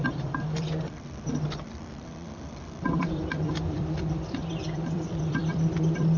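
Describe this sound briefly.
Metal tongs setting charcoal briquettes on a cast-iron Dutch oven lid.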